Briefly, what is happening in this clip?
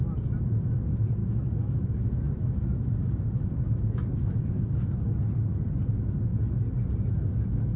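Steady cabin noise of an Airbus A340-300 on final approach, heard from a window seat over the wing: a loud, even low rumble of engine and airflow noise, with a few faint clicks scattered through it.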